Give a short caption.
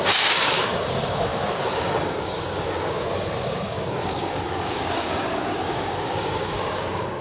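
Oxy-fuel torch flame hissing steadily as it heats a tractor flywheel ring gear to expand it for fitting.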